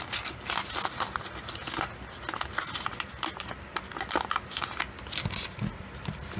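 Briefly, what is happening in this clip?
Origami paper crinkling and rustling in the hands as a corner is rolled and tucked under, with irregular sharp crackles.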